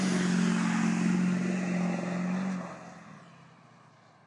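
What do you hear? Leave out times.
GMC 2500HD's Duramax 6.6 L turbodiesel V8, through a 5-inch Magnaflow exhaust, launching at full throttle. After a quieter spell of running.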